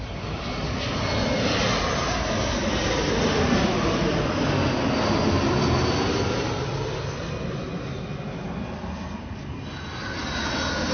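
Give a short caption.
Airliners passing close by.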